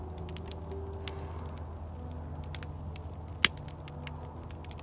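Wood campfire burning in a steel fire ring, crackling with scattered sharp pops, one louder pop about three and a half seconds in.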